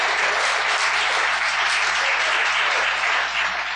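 A small audience applauding steadily, the clapping easing off a little near the end.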